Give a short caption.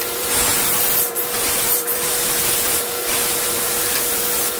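Compressed-air tool on a hose running: short bursts of hissing air.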